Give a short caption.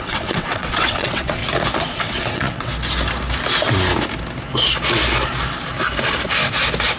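Cardboard retail box of a GoPro Hero13 Black handled and opened by hand: card rubbing and scraping as flaps are unfolded, with scattered sharp taps and knocks.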